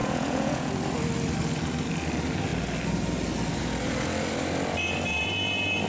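Motorcycle engine running under way with wind noise on the microphone, other motorcycles riding close by. A short high-pitched tone sounds for about a second, about four and a half seconds in.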